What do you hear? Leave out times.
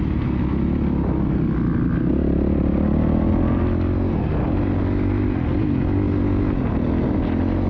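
Honda 250 four-stroke motocross bike's single-cylinder engine heard from on board while riding, its revs rising and falling again and again as the throttle opens and closes through the track's straights and turns.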